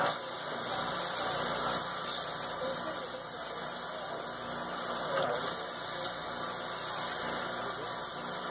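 A motor running steadily with an even hum, with a single sharp knock about five and a half seconds in.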